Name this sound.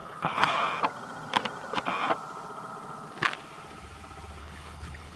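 leaves rustling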